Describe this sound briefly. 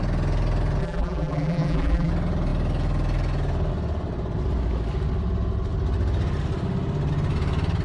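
Outrigger fishing boat's engine running steadily and loudly, an even, unchanging mechanical drone.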